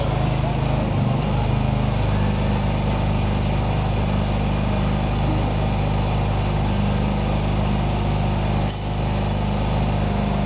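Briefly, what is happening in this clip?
LP-gas engine of a hydraulic mold change cart running steadily as the cart drives.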